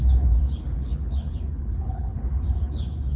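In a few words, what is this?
bird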